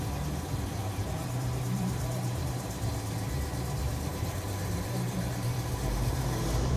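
Manual engine lathe spinning a long auger in a steady rest while the tool turns the shaft end under flood coolant: a steady machine hum with a hiss of coolant and cutting. Near the end the sound shifts to a deeper rumble.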